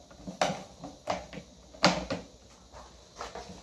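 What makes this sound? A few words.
fan grille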